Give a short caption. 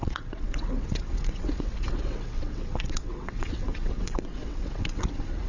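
Close-miked eating sounds of soft whipped-cream sponge cake being taken from a spoon and chewed: wet lip smacks and sharp mouth clicks at irregular moments, over a steady low hum.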